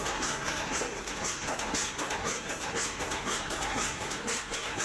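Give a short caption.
30 hp Ruston Hornsby stationary diesel engine running at a steady speed, with an even, rapid mechanical beat as its flywheel and belt pulley turn.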